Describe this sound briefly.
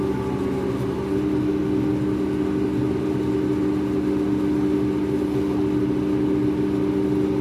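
The ship's machinery running with a steady, even-pitched hum.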